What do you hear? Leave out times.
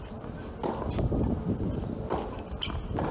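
Tennis rally on a hard court.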